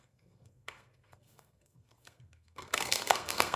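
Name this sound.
playing cards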